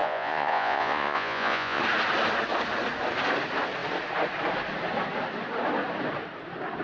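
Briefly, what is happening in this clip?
Twin General Electric J79 turbojets of an F-4EJ Kai Phantom II passing overhead.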